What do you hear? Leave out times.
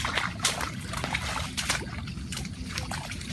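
Shallow stream water splashing and trickling as a person wades and works with their hands in it, with many small, irregular splashes.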